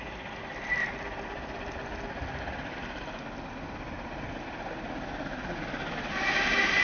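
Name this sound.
steam locomotive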